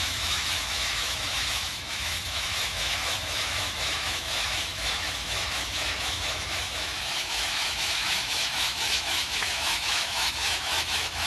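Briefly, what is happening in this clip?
A handheld bristle scrub brush scrubbing a wet, soap-foamed rug in quick repeated strokes, a steady scratchy rubbing.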